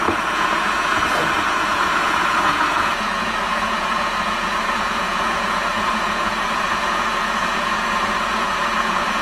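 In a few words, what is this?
plastic bag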